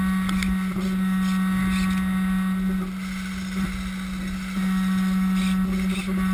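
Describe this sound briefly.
A steady electrical buzz: a low hum with a ladder of higher tones above it, cutting out briefly a few times, with faint knocks beneath.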